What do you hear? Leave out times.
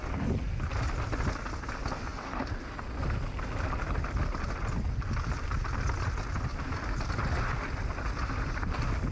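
Wind buffeting an action camera's microphone, mixed with tyre noise and rattling from a mountain bike descending a loose dirt trail at speed.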